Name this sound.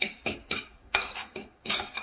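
cutlery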